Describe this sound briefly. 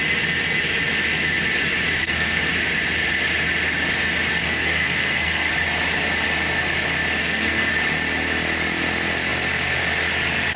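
Cessna Grand Caravan's single turboprop engine starting up.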